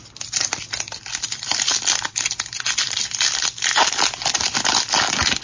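Close-up crinkling and tearing of a trading-card pack wrapper being handled, a dense irregular crackle that swells in the middle and dies away just before the end.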